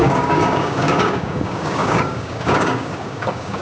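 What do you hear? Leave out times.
Cat 329E excavator's diesel engine running steadily while its bucket digs into and drags through broken concrete rubble. There are repeated crashes and scrapes of concrete chunks.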